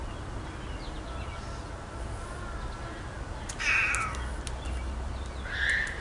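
Steady low background rumble with two short animal calls, about three and a half and five and a half seconds in.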